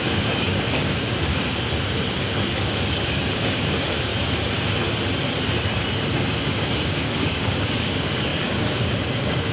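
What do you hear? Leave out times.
Paddy-husking and flour-milling machinery running steadily: a loud, even mechanical din without pauses.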